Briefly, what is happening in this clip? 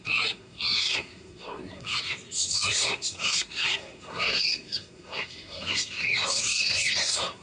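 A small flock of songbirds chattering with rapid, harsh, squeaky calls in dense runs.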